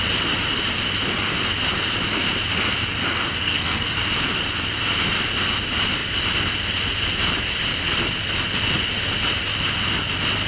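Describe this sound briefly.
Cruiser motorcycle running steadily at road speed, with wind rushing over the microphone. Loud and even throughout, with no gear changes or revving.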